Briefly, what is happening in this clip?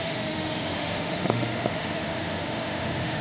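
Steady machine hum with a constant mid-pitched tone.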